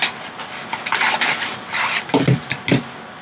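Hands working a small cardboard card box and sliding out a card in a rigid plastic holder: scattered soft clicks and scrapes, with a longer sliding rustle about half a second in and a few sharper clicks of plastic and cardboard later on.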